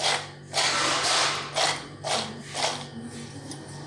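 Fried cashew nuts clattering and rustling against a glass bowl as they are tossed to coat them in spices. The swishes come in repeated strokes, about two a second, and fade near the end.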